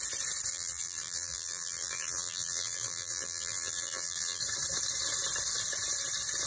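Chopped onion and tomato sizzling in hot vegetable oil in a pot: a steady hiss that eases slightly as it goes.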